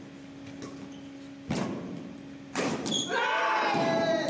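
Two sharp badminton racket strikes on the shuttlecock about a second apart, echoing in a large hall, followed by loud raised voices for just over a second as the rally ends.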